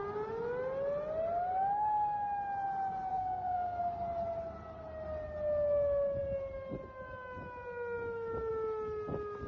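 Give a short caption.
Outdoor civil-defense warning siren wailing in slow cycles.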